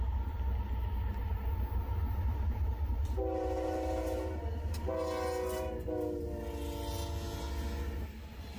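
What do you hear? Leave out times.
Union Pacific diesel freight locomotives passing close with a grain train, engines and wheels making a heavy low rumble.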